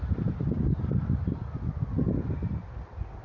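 Wind buffeting the microphone outdoors, an uneven low rumble that comes and goes.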